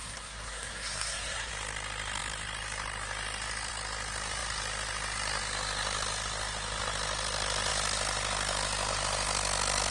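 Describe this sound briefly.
Massey Ferguson 3095 tractor's diesel engine running steadily under load as it pulls a four-furrow plough, growing louder as the tractor comes closer.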